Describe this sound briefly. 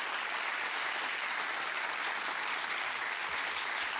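Audience applauding steadily, a dense, even clapping that breaks out all at once.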